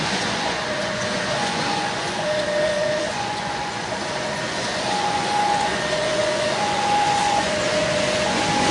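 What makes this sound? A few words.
level crossing signal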